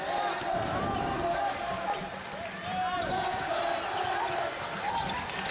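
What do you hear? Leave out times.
Live basketball game sound on the arena floor: a basketball bouncing on the hardwood court as it is dribbled and passed, under a steady murmur of voices from the players and crowd in a large hall.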